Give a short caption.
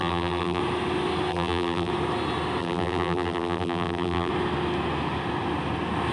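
Rice combine harvester running steadily, its engine hum mixed with dense machinery noise.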